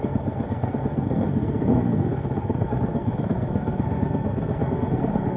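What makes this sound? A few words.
motorcycle engine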